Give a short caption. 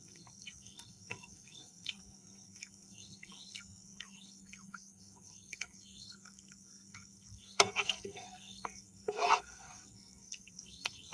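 Steady chirring of crickets.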